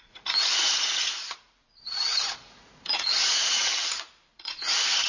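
DeWalt cordless drill spinning a unibit step drill bit in the bolt holes of a sheet steel plate to cut off the burrs, in four short runs of about a second each with brief pauses between.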